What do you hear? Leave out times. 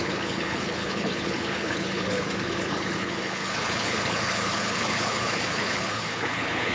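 Motor launch's engine idling steadily while the boat sits tied up at the dock.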